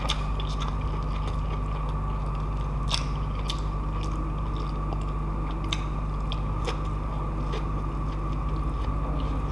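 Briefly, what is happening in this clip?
Close-up mouth sounds of a person eating rice and pancit noodles by hand: chewing with scattered short smacks and clicks. A steady hum runs underneath.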